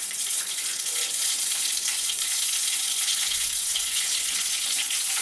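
Mustard seeds spluttering in hot oil in a wok: a steady sizzle with fine crackling.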